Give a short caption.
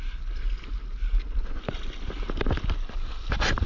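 Water sloshing around a stand-up paddleboard with wind buffeting the microphone.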